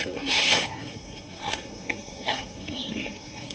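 A man eating by hand, chewing a mouthful of fried squid and rice with wet mouth noises and small clicks. A short hummed 'mm' comes near the start, and a brief noisy burst under half a second in.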